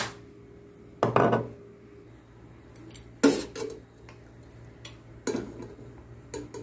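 Kitchenware clinking and clattering, including a metal ladle knocking and scraping against a pot of boiled vegetables. There are about five separate sharp clatters, a second or two apart.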